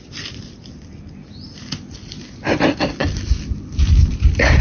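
Leaves and brush rustling and scuffing in short bursts, with a cluster of dull thumps near the end.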